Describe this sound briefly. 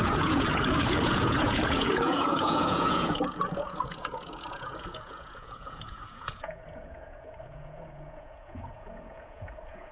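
Underwater bubbling from a scuba diver's regulator exhaust.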